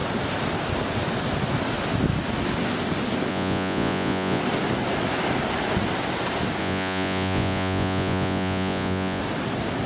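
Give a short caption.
Heavy storm surf crashing and washing over a stony shore in a continuous rumble, with wind buffeting the microphone.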